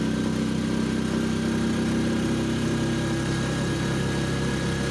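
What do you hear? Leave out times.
Vehicle engine running at a steady, unchanging pitch with road noise while driving, heard from inside the cabin.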